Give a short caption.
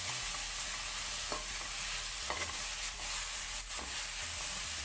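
Grated raw mango frying in ghee in a kadhai over a low flame, sizzling steadily while a spatula stirs it.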